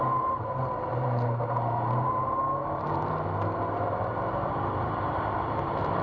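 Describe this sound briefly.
Race car engine heard from on board in an open cockpit while lapping a circuit, its pitch repeatedly climbing and dropping back as the driver accelerates, shifts gear and brakes for corners. Wind rush on the microphone rises at the faster stretches.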